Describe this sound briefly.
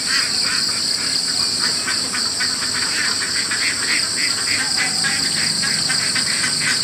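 Insect chorus at dawn: a continuous high, shrill trilling that holds steady throughout.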